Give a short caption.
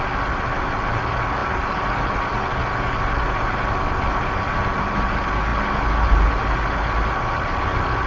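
Steady hiss of an open voice-chat microphone line.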